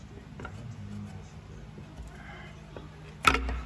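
A single sharp knock about three and a half seconds in, over a steady low hum.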